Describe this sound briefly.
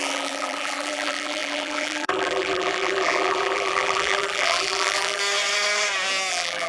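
Racing ATV engines revving hard during burnouts.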